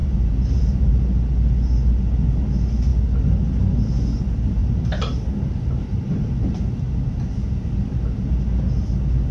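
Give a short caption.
Electric train running at speed, heard from behind the driver's cab: a steady low rumble.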